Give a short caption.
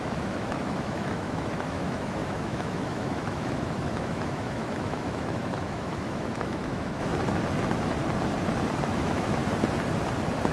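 Steady hiss of heavy rain mixed with the rush of a river in flood.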